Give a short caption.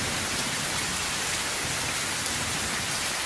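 Heavy rain falling steadily on a sheet-metal roof. Low thunder rumbles swell several times.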